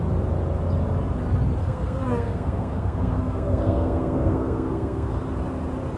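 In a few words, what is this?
insect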